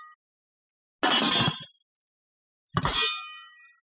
Sound effects > Objects / House appliances
pot-lid
A pot lid being placed or lifted, creating a metal tap or clink. Recorded with Zoom H6 and SGH-6 Shotgun mic capsule.